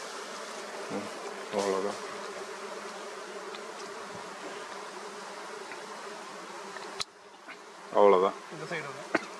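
Steady humming buzz of a wild colony of dwarf honeybees clustered on their exposed single comb. Two short, louder calls break in, about one and a half seconds in and near the end, the second the loudest sound.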